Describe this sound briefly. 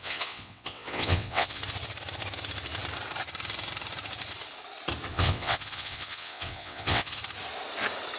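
Electric demolition hammer with a chisel bit hammering into the mortar joints of an old stone flagstone floor. It runs in long spells broken by brief pauses as the bit is repositioned.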